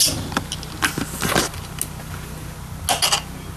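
Light metallic clicks and clinks of hand tools and loose screws against the case of a Harley-Davidson 4-speed transmission being taken apart, in a few short clusters.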